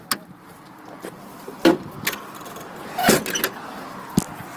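Several short sharp knocks and clicks at irregular intervals, the loudest just under two seconds in and just past three seconds, over a faint steady background.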